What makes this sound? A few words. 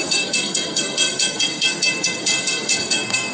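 crossing bell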